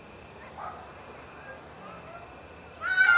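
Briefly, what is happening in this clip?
Crickets chirring steadily in a high, fast-pulsing trill.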